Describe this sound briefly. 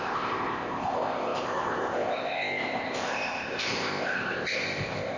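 Badminton rally in a reverberant sports hall: repeated sharp racket strikes on the shuttlecock and players' footfalls on the court, over steady chatter from spectators.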